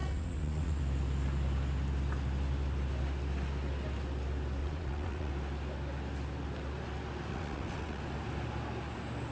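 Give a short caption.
A loaded Hino truck's diesel engine runs steadily under load, climbing a steep wet hairpin.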